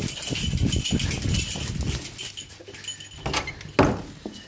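A Labrador-bloodhound cross sniffer dog snuffling rapidly at close range while searching along the foot of a wall. Two sharp knocks come near the end, the second louder.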